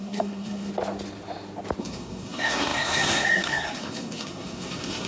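A rooster crows once, about two and a half seconds in, a pitched call lasting just over a second. Before it come a few sharp knocks and handling sounds as a washing machine's lid is opened and a plastic detergent bag is handled.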